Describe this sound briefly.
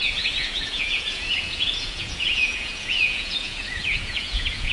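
Dense chorus of small songbirds chirping and trilling over a steady hiss.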